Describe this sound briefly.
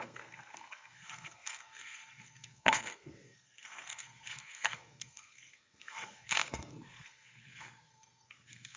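Paper CD sleeves rustling and crinkling as the discs are handled and slid against them. The rustling comes in repeated short spells, with a few sharp clicks and taps of the discs.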